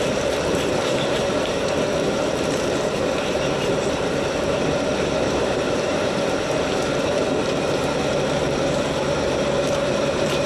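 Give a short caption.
Steady, unchanging mechanical hum and hiss, with no let-up or change in pitch, like a vehicle or motor running continuously.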